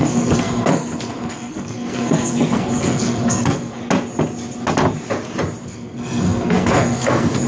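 Large kitchen knife chopping and scraping on a plastic cutting board: irregular sharp knocks, a dozen or so, over a steady low hum.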